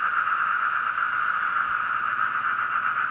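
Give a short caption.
A steady, dense chorus of many black-spectacled toads (Asian common toads) calling together without a break.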